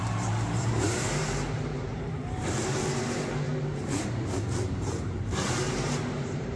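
Monster truck's supercharged V8 engine revving hard, its pitch rising and falling several times over a steady loud engine drone.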